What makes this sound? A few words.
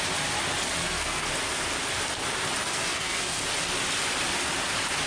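rain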